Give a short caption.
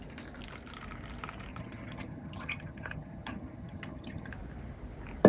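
Coffee poured in a thin stream from a glass jar into a silicone ice cube tray, with faint dripping and the crackle of foam in the cells. Later come two dull knocks.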